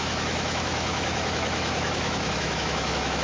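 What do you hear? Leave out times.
Sawmill band saw machinery running steadily, an even mechanical drone with a steady whine.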